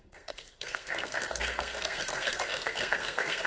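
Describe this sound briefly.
A small audience applauding.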